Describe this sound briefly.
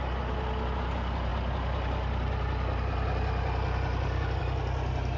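1988 Freightliner FLC120 tandem-axle dump truck's diesel engine running steadily at raised speed.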